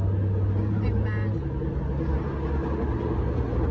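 Light-rail trolley car running, heard from inside: a steady low rumble and hum whose pitch steps up and down as the car's speed changes.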